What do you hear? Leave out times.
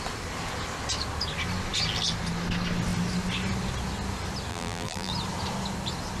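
European starling singing a broken run of sharp clicks, short squeaky whistles and chatter.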